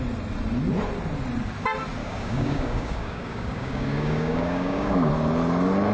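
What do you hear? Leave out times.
Stage 2-tuned BMW M5 F90's twin-turbo 4.4-litre V8 exhaust revving and accelerating hard, the pitch climbing and dropping back at each gear change.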